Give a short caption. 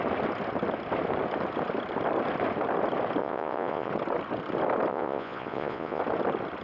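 Grey Ferguson 'Fergie' tractor engine running steadily under load while pulling a plough, with strong wind gusting on the microphone so the sound swells and fades irregularly.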